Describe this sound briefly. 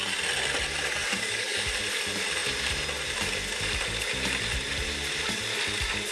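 Countertop blender running at speed, blending whole peeled tomatoes, mint leaves and ice into juice, a dense steady whirr with irregular low knocking underneath.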